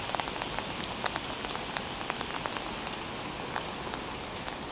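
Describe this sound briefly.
Steady rain falling, with many small sharp ticks of drops landing close by.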